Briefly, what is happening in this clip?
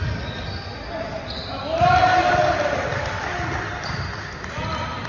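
Basketball dribbled and bouncing on the hardwood floor of a large gym during a game, under indistinct shouts and chatter from players and spectators.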